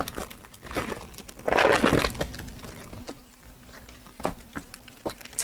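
Mostly near silence, broken about one and a half seconds in by a brief crinkle of foil trading-card pack wrappers being handled, and a small click later on.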